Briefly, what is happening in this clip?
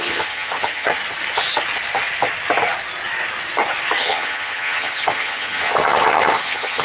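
Wooden spatula stirring and scraping sauce-coated fried potato strips in a frying pan, with many short clicks and scrapes against the pan over a steady sizzle of the sauce as it thickens with cornflour slurry on a low flame.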